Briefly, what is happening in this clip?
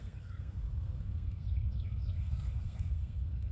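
Outdoor woodland ambience: a steady low wind rumble on the microphone.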